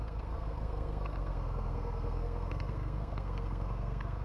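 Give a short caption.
BMW motorcycle engine running under way at low, steady road speed, its pitch rising and falling gently with the throttle.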